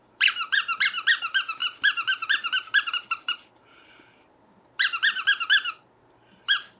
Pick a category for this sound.
Sound effects > Objects / House appliances